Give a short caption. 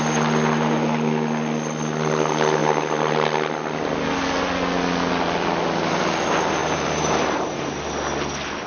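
Eurocopter Tigre attack helicopter flying its display: the rotor drone and a high turbine whine from its twin turboshaft engines.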